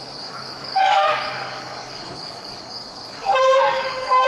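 Asian elephants trumpeting in short loud calls, one about a second in and two more close together near the end, over a steady high buzz of insects.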